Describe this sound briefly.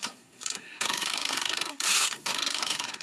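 Smith Corona electric typewriter's motor and mechanism running, a steady whirring with several louder clattering bursts, as the power spacer is tried out. The power spacer does not work with its adjustment nut tightened too far.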